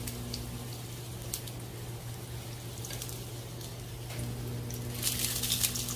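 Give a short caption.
Meat patties sizzling in hot oil in a small square frying pan.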